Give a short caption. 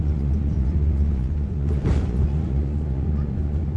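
Cabin noise in a Boeing 787 during takeoff: a steady deep rumble of the engines and rushing air as the jet races down the runway and climbs out.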